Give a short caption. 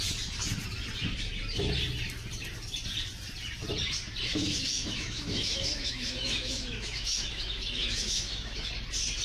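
Many small birds chirping and twittering continuously in the background, with a few sharp knocks of kitchen utensils.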